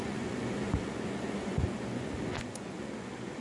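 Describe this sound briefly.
Steady low mechanical hum, like a fan running.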